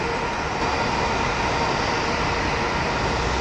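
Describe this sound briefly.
Airbus A320-232's IAE V2500 turbofan engines at idle thrust as the airliner taxis and lines up on the runway: a steady whine over a constant rushing hiss.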